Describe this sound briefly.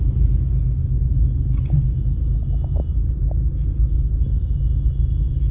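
Steady low rumble of a car's engine and running gear, heard from inside the cabin while creeping along in slow traffic.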